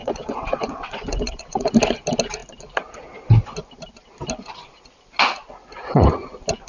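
Footsteps and small clicks and knocks on a hard floor as someone walks through an empty room, with a sharper knock about three and a half seconds in and a louder thud a second before the end.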